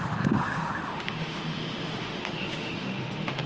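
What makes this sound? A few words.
vehicle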